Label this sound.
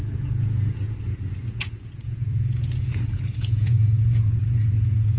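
rumble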